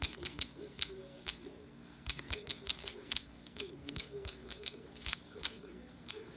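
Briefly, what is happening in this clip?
Typing on a smartphone's touchscreen keyboard.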